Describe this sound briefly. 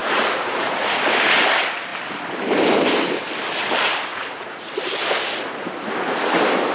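Sea water rushing and splashing along the bow of a sailboat under way, with wind buffeting the microphone.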